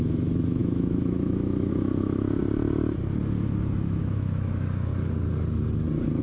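Kawasaki Z800's inline-four engine running under way, its note dropping about halfway through and then holding steady.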